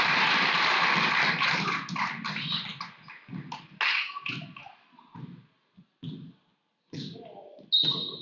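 Gym crowd applause and chatter fading out over the first couple of seconds. Then a basketball bounces a few times on the hardwood floor, with short thumps that echo in the gym, and a short high whistle sounds near the end.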